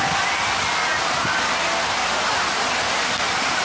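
Open-air ambience with a steady rush of wind and faint short calls. A sharp click comes just after the start and another near the end.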